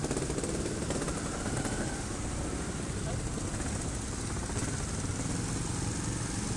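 Trials motorcycle engines running steadily at low revs as the bikes ride off at walking pace.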